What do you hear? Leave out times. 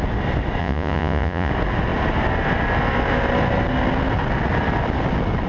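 Caterham R500 lightweight sports car driven hard on track: the engine note climbs again and again as it accelerates, heard over a dense, steady rush of noise.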